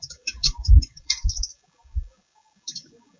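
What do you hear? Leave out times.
Computer keyboard typing in three short bursts of key clicks.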